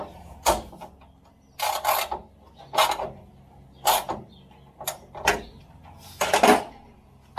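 Socket ratchet working a bolt inside a steel van door: a short burst of ratchet clicks with each back-swing of the handle, about once a second.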